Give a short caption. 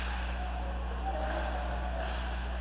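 A steady low hum with faint, indistinct distant voices and an occasional light knock.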